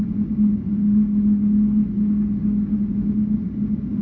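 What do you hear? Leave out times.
Cabin noise of a Boeing 777-300ER standing still with its engines idling: a steady drone with one strong low hum.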